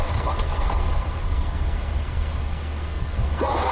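Wind rumbling on the microphone over faint lapping water, then near the end a rushing splash of water as a person standing chest-deep starts to move.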